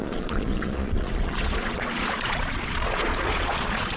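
Open-top yabby lift net pulled up by its rope through a muddy dam, with scattered small clicks of the rope and mesh, then water splashing and streaming off the net as it breaks the surface about two and a half seconds in.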